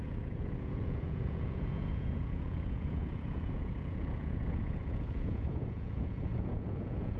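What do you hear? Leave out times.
Cruiser motorcycle engine running under way, heard from the bike itself.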